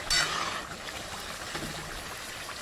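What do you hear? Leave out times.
Mutton curry sizzling steadily in a black iron kadai, with a spoon scraping and clacking against the pan now and then as it is stirred.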